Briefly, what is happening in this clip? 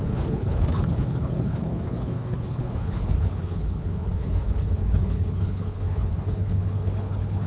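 Cabin noise of a moving 2017 Gillig Low Floor BRT 40-ft transit bus: a steady engine and drivetrain drone over road rumble, its pitch shifting as the bus changes speed.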